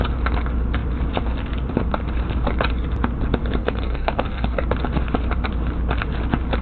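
A stack of trading cards shuffled by hand, giving an irregular run of soft clicks and flicks, several a second, over a low steady hum.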